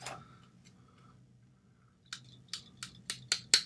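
A pair of pliers being handled and worked: a quick run of about eight sharp clicks in the second half, after a near-quiet start.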